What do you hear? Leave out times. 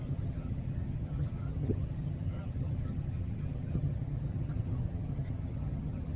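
A low, steady rumble.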